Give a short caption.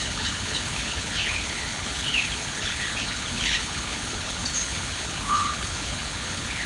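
Many short bird chirps and whistles from several birds, scattered irregularly over a steady background hiss.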